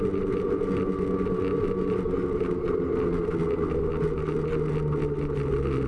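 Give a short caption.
Snowmobile engine running on the move.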